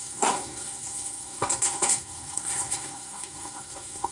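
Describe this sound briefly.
Malpua batter frying in hot oil in a non-stick pan.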